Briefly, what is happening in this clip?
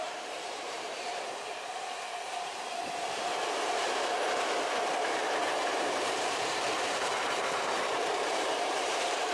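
ET26 electric locomotive sounding the Rp1 'attention' warning on its horn.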